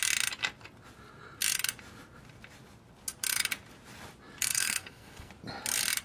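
Ratchet wrench clicking through six short back-strokes, roughly one a second, as a bolt is turned into the stripped threads of a transmission-case drain hole.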